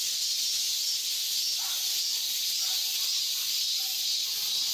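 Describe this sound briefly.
A chorus of summer cicadas singing in the trees: a dense, steady, high buzzing drone that holds without a break.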